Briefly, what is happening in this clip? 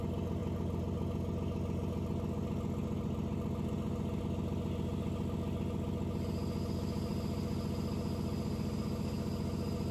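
Detroit Diesel 6-71 two-stroke inline-six diesel of a 1973 American LaFrance Pioneer fire engine running steadily.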